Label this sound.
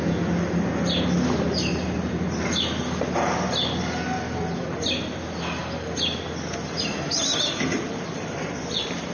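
bird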